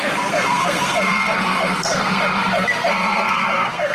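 Police car siren sounding in a fast yelp, each cycle a quick falling sweep, about three a second, over a steady low drone.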